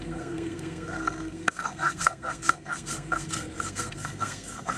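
Stone roller scraping back and forth over whole cumin seeds on a flat grinding stone, grinding them to paste. About two seconds in the strokes become a fast, even rhythm of about three a second.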